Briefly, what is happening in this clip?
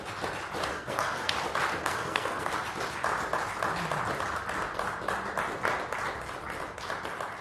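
Applause from a small audience.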